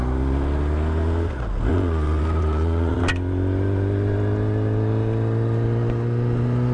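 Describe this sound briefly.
Kawasaki ZX-10R's inline-four engine pulling under way, its revs climbing slowly and dipping briefly a few times.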